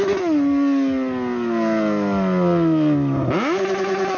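Yamaha XJ6's inline-four motorcycle engine, its revs falling slowly for about three seconds, then revved sharply about three and a half seconds in, held briefly and dropping again.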